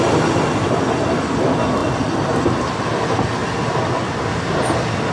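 Ffestiniog Railway narrow-gauge train rolling slowly along the platform: a steady rumble of wheels on the rails, with a couple of light knocks about two and a half seconds in.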